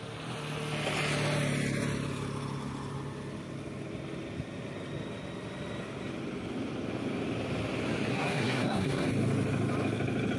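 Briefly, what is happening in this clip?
Roadside traffic.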